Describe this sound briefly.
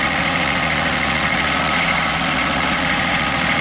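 Kubota B21 compact tractor's three-cylinder diesel engine running steadily while the backhoe is worked, its note changing briefly a few times.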